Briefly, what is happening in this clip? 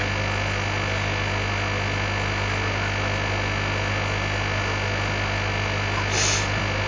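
Steady low hum from aquarium equipment.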